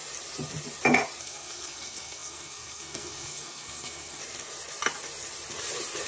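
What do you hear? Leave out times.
Chopped ingredients frying in hot palm oil in a nonstick pot, sizzling steadily while being stirred with a wooden spatula.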